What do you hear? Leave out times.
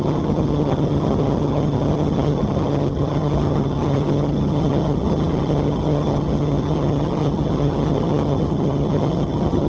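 Steady rush of wind over a helmet-mounted camera's microphone on a motorcycle moving at road speed, mixed with road noise and no clear engine note.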